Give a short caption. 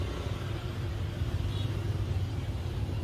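Dense motor-scooter traffic heard from a moving scooter: a steady low rumble of small engines and road noise.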